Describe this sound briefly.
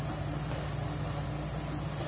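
Distant Kominato Railway Satoyama Torokko train pulling away behind its steam-style diesel locomotive: a steady low engine hum.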